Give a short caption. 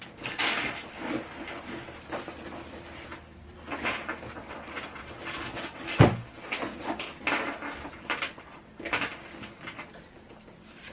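Hands packing items into a large denim tote bag: irregular rustling of the fabric and items, with scattered clicks and light knocks as things are set inside.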